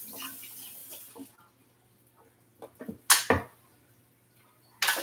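Kitchen sink tap running, with a steady hiss that stops about one and a half seconds in as it is turned off. Then near quiet broken by a few sharp knocks, the loudest about three seconds in and another just before the end.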